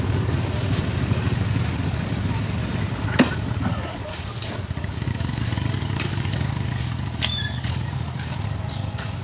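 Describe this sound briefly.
A motor vehicle's engine running.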